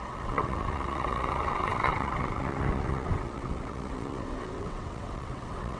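Road traffic heard from a moving bicycle: a steady rumble and hiss of vehicles and tyres with wind on the microphone, passing close by a stopped truck, with two brief sharp sounds about half a second and two seconds in.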